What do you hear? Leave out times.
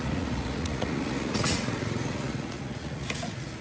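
Handling noise from a small two-stroke brushcutter engine being turned over and set down on cardboard: a few scattered knocks and clicks of metal and plastic parts, over a steady low hum.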